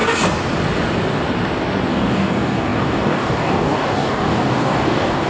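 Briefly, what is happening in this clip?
Ford ambulance engine starting.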